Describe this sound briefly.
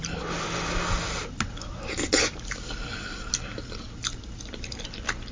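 A person chewing a soft noodle-and-ground-meat dish close to the microphone.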